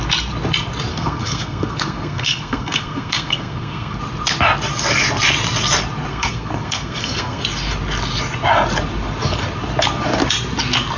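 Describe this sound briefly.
Close-up eating sounds of a large braised squid being bitten, torn and chewed, with frequent short, wet mouth smacks and clicks at an irregular pace.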